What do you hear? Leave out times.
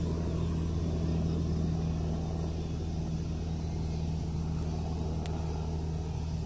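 1/12-scale MN99S RC crawler driving over sand and up a dirt trail, its electric motor and metal gear drive giving a steady low hum.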